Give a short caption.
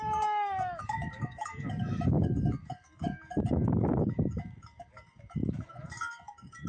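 Goats and kids bleating in a pen, with bells among the herd clanking.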